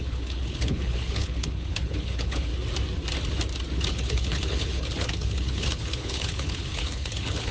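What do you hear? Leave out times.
Heavy storm rain with hail drumming on a car's roof and windshield, heard from inside the cabin as a dense patter of impacts over the low drone of the car driving on a wet road.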